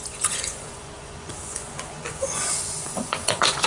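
Wood vinegar trickling from a bottle into a small plastic cup, faint and wet, followed in the last second by a quick cluster of light clicks and knocks as the bottle and cup are handled and set down.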